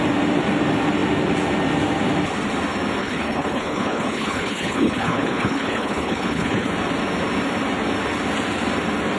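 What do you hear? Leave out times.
Adult diaper production line running at speed: a loud, steady, dense machine noise.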